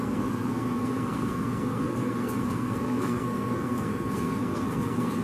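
Steady hum of a running kitchen appliance with a faint high whine, and a few faint taps as hands turn shrimp in a plastic tub of seasoned flour.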